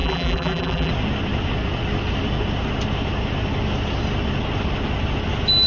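Coaster commuter train passing, a steady low rumble from its diesel locomotive and wheels on the rails.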